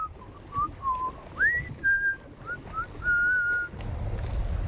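A person whistling a tune in short clear notes, some sliding upward and some held steady. About four seconds in the whistling stops and a low rumble comes up.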